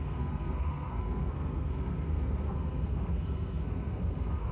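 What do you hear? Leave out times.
Steady running noise of a passenger train heard from inside the carriage: a low rumble of wheels on rails under an even hum.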